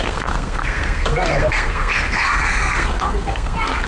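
Footsteps crunching on a gravel path at a walking pace, with several loud, pitch-bending calls between about one and three seconds in.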